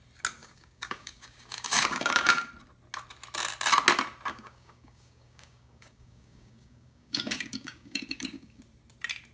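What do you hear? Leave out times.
Velcro-joined plastic toy vegetables being cut apart on a plastic cutting board.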